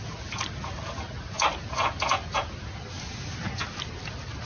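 A few faint metallic clicks and taps, the loudest just under one and a half seconds in, from nuts being threaded onto bolts by hand on a steel utility wagon's frame.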